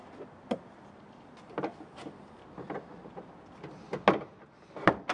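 Plastic trim clips of a Toyota 4Runner's interior tailgate panel popping loose as the panel is pulled off by hand. About eight sharp snaps and knocks come at irregular intervals, the loudest in the last two seconds.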